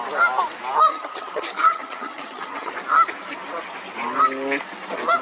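Ducks calling: a series of short calls, about six, over a steady background hiss.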